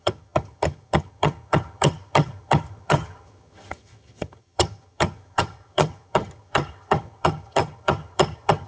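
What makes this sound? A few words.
wood chopping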